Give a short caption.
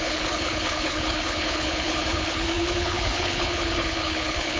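Jancy magnetic drill's motor running under load as a taper-shank twist drill bores through thick steel plate.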